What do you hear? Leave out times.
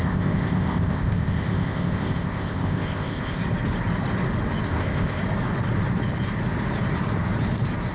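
Steady engine and road noise heard inside a car's cabin while it is driven at moderate speed.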